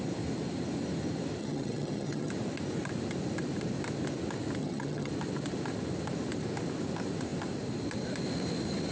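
A metal spoon clinking and scraping against an enamel camp mug while stirring a drink, in irregular light ticks from about two seconds in until near the end. Under it runs a steady low rushing background.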